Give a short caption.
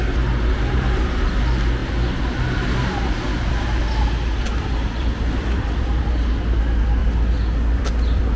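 Steady low rumble of city traffic.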